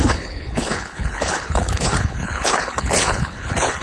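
Footsteps crunching on a wet gravel road at a steady walking pace, about two steps a second.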